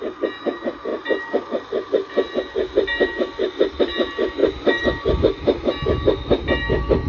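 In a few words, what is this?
model train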